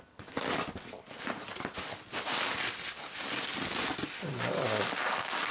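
Bubble wrap crinkling and cardboard rustling as hands dig into a packed box, in an uneven run of scrunches and rustles.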